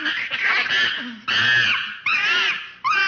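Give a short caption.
Monkey screaming: a run of about eight shrill, high-pitched calls that arch up and down in pitch, the first few long and the later ones shorter and coming quicker.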